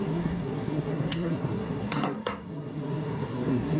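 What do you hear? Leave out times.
A steady low mechanical hum, like a fan or air conditioner.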